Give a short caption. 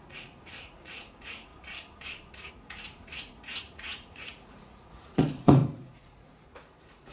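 A brush being drawn through a bichon frise's coat: a few separate strokes.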